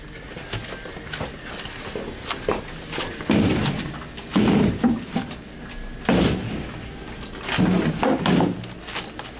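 Wooden soap molds lined with paper and plastic knocking and clattering as they are handled and set down, with rustling. A string of knocks comes in the second half, one every second or so.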